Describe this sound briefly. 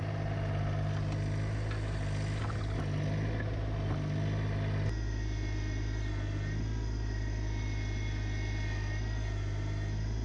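New Holland Workmaster 25S compact tractor's three-cylinder diesel engine running steadily as the tractor drives with its front loader.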